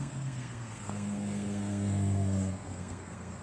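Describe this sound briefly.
Traffic on a highway.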